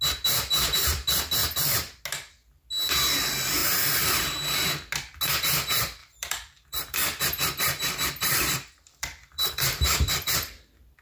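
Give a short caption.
Cordless drill boring out a steel Helicoil thread insert from a bolt hole in an aluminium small-engine crankcase.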